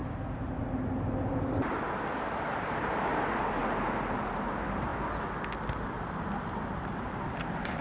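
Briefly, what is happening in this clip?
Steady outdoor background noise like road traffic.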